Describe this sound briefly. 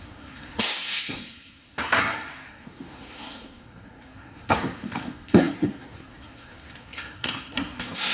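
Handling noises: an air hose being uncoiled and dragged over plastic sheeting, heard as several separate swishes, rustles and knocks, as its coupling is fitted to a pressure regulator.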